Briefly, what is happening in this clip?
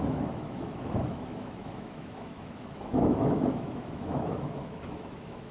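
Steady rain hiss.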